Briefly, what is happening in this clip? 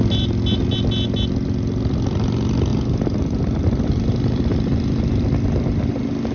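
Harley-Davidson Iron 883's air-cooled 883 cc V-twin running at a steady cruising speed close alongside.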